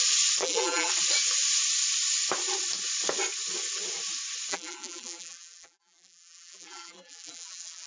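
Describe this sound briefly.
Chopped onion and celery sizzling as they go into hot olive oil in a stainless steel pot.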